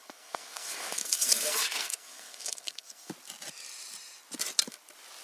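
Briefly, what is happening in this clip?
Snow and ice crunching underfoot on a frozen river.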